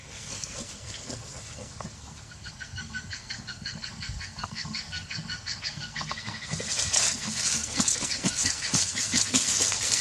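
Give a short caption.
A dog with its nose pushed into a burrow in grass, sniffing and scrabbling at it in three long bouts of rapid, scratchy rustling.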